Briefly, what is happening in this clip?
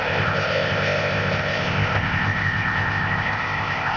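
A 2015 Yamaha YZF-R1's crossplane inline-four engine at race pace, heard from the bike itself. The engine note climbs under acceleration and drops back at gear changes and braking, several times over, above a steady rush of wind.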